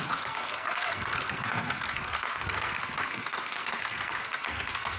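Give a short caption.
A concert-hall audience applauding steadily, a dense patter of many hands clapping, with scattered voices in the crowd.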